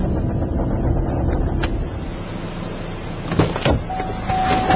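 A car's cabin with the engine running low and steady. A few clicks come a little under four seconds in, the loudest a sharp latch click. After it a steady single warning tone sounds.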